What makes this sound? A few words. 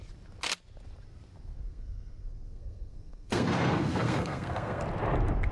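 shotgun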